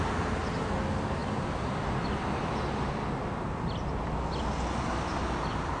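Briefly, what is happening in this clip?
Road traffic on a multi-lane road: cars passing with tyre and engine noise.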